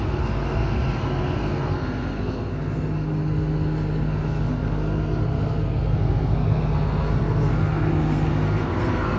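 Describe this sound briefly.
Doosan 255LC-V excavator's diesel engine running steadily at a low idle.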